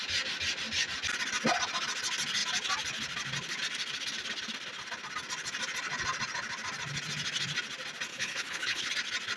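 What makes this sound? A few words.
hand sanding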